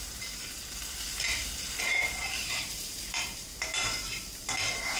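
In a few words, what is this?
sizzling oil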